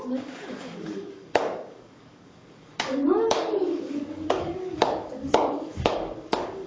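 Hand claps keeping time for a dance rehearsal: a single clap about one and a half seconds in, then steady claps two a second, with a voice over them.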